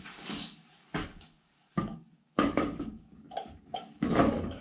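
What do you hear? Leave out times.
A car wheel and tyre being lifted and fitted onto a front hub's wheel studs: a series of irregular heavy thuds and knocks, with scrapes and rubbing in between, as the rim bumps and slides into place.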